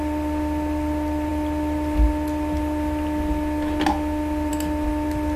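Steady electrical hum with a constant whine of several held tones, broken by a few faint clicks.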